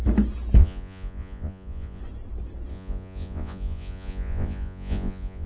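A rope being handled and knotted around a tool bag's handle: rustling and scraping with a few knocks, the loudest about half a second in, over a steady low rumble.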